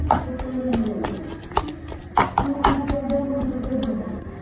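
Oiled hands mixing and squeezing a thick vegetable-and-gram-flour batter in a plastic bowl: wet squishing with a few sharp slaps and clicks, the loudest about a third of a second in and twice more around the middle.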